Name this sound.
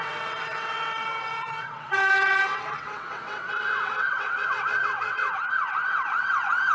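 police siren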